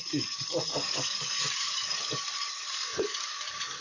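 A bowl gouge cutting the rim of a wooden bowl spinning on a wood lathe, with a steady hiss of shavings coming off the wood. A single sharp click comes about three seconds in.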